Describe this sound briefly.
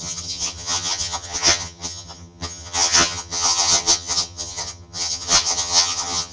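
Foil trading-card pack from a 2012 Panini Playbook football box being handled and torn open, with crinkling and tearing in irregular bursts.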